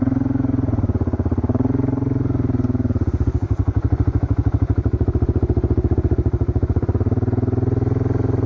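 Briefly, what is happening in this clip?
Yamaha four-wheeler (ATV) engine running at low speed.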